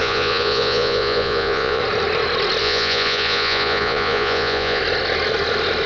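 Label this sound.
boat engine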